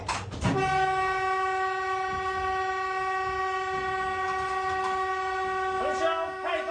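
A Taiwan Railway Administration train's horn sounding one long steady blast, starting about half a second in after a few sharp knocks, heard from inside the driver's cab. It is sounded in mourning for rail crash victims.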